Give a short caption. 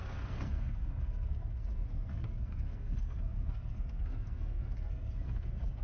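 Car driving on a rough unpaved road.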